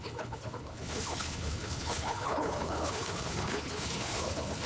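Chickens clucking softly in short, wavering calls, most of them in the middle of the stretch, with a single sharp knock just after.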